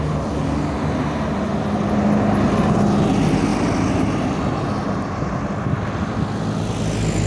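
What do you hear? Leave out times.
Road traffic on a wide multi-lane city street: cars going by.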